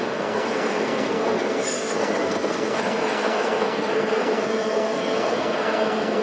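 Double-stack intermodal train's container well cars rolling past at speed close by, a steady noise of steel wheels on rail, with a brief high wheel squeal about one and a half seconds in.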